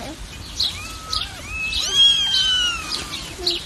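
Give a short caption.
Kittens mewing.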